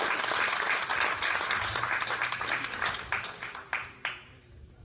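Congregation applauding, many hands clapping together, dying away about three and a half seconds in.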